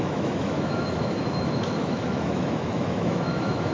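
Steady background room noise, an even hiss with a faint thin high tone running through it, during a pause in speech.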